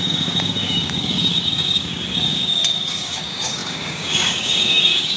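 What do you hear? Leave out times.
Train wheels squealing on the rails.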